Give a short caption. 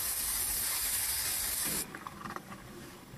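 Paint being sprayed onto a small scale-model wheel rim.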